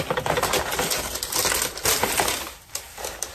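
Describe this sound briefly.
Tissue paper and a paper shopping bag crinkling and rustling as an item is unwrapped.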